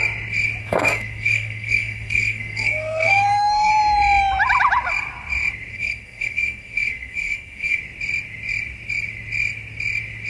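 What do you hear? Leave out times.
Cricket-like insect chirping in a steady, even, rapid pulse.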